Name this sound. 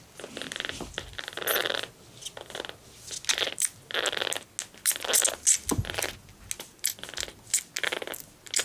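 handling noise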